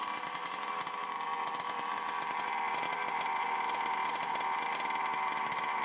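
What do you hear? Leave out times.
Cold start of a 1/5-scale RC truck's OBR 30.5cc gas two-stroke engine.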